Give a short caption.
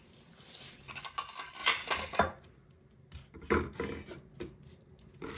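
Kitchen prep on a wooden cutting board: scattered sharp knocks and taps of a chef's knife and a plate on the board.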